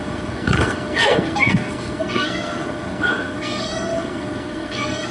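A few knocks about half a second in, the first the loudest. Then a domestic cat makes three short, quavering chirp-like meows, about a second apart.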